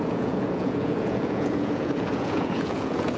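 Racing jet ski engines running at speed, a steady mechanical drone with a slightly wavering pitch.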